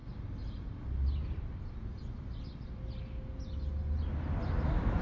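Outdoor ambience: small birds chirping in short, scattered calls over a steady low rumble, with the whole growing louder toward the end.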